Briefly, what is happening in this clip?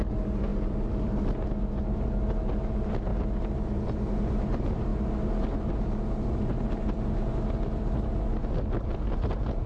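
The twin engines of a 2002 Fountain 35 Lightning powerboat running hard on a top-speed run, accelerating from about 50 to nearly 80 mph, with wind buffeting the microphone.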